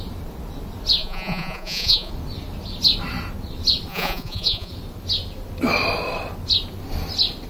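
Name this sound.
bird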